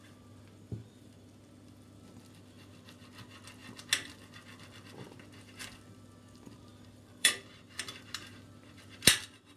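Metal knife and fork cutting a baked crepe roll on a porcelain plate: scattered clinks and scrapes of cutlery against the plate, the two sharpest near the end, over a faint steady hum.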